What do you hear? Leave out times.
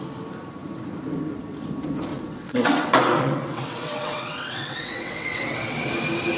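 A KONE EcoDisc gearless lift machine and its car: several sharp clunks and clicks from the lift equipment.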